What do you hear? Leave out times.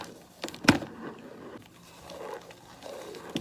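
Chunks of pressed cornstarch bitten and chewed close to the microphone: repeated crumbly crunches and crackles.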